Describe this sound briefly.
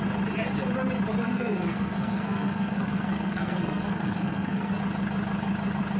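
A van's engine idling with a steady low hum, under faint scattered voices.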